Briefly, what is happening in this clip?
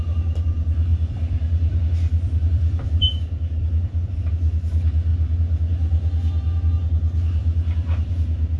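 A steady low rumble.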